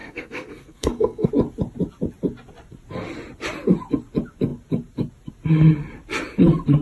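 A cat scratching and pawing at a closed door in quick repeated strokes, about five a second, with a few louder knocks near the end.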